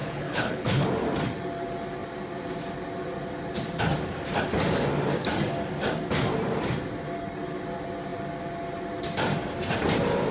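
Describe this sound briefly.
Semi-automatic flatbed screen-printing press cycling.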